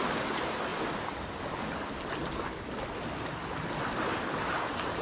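Sea water lapping and wind on the microphone, a steady rushing noise.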